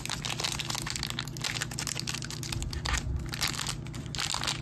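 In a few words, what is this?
pack wrapper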